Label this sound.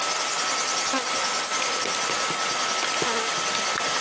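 insects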